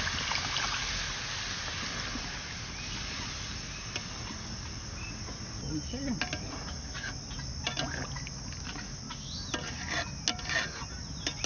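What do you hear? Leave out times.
Mutton korma sizzling in a hot metal karahi.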